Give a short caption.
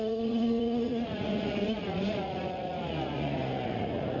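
On-board sound of an 85cc two-stroke motocross bike racing, loud throughout: the engine pitch climbs and drops again and again as the rider accelerates and backs off through corners and jumps.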